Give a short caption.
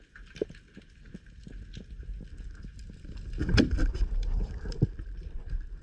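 Water sounds around a spearfishing diver.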